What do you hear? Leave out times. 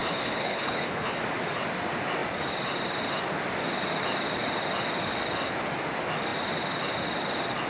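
Heavy rain and a flowing river making a steady, even hiss.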